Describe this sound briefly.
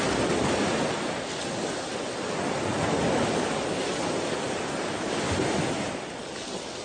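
Ocean surf: waves breaking and washing in.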